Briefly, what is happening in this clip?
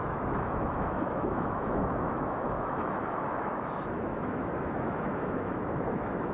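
Whitewater rapids rushing and churning around a kayak as steady, loud water noise.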